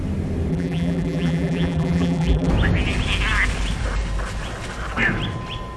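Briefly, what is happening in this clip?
Wildcats scuffling, with harsh, snarling calls in repeated bursts. The mother is driving off her five-month-old kits.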